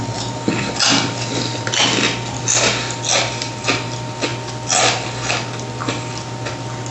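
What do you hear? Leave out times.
A person chewing Doritos 3D Crunch puffed corn chips.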